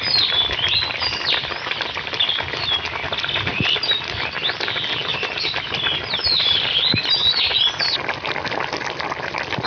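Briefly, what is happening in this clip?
Small birds chirping repeatedly in short rising and falling calls, over the steady crackle of curry bubbling in an open wok. A few isolated sharp clicks.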